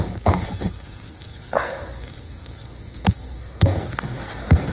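Finger taps on a tablet touchscreen: a handful of faint, irregular clicks and taps, about seven spread through a few seconds.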